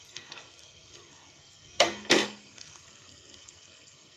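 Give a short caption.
Lumpia frying in shallow oil in a pan, a faint steady sizzle.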